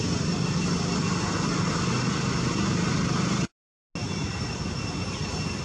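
Steady outdoor background noise, a low rumble with hiss, cut to silence for about half a second at an edit roughly three and a half seconds in, then resuming slightly quieter.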